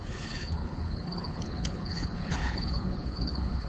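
Insects chirping in a steady, high, pulsing rhythm, with a few faint scrapes from the edge of a nail trimmer drawn along the underside of a dog's toenail.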